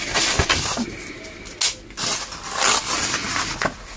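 Paper and card rustling and rubbing as a thin paper booklet is worked under the elastic bands of a handmade traveler's notebook cover. There is a sharp tap a little under two seconds in.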